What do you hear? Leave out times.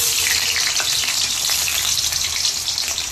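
Cubes of paneer sizzling and crackling as they are shallow-fried in hot oil with a little ghee in a metal kadai.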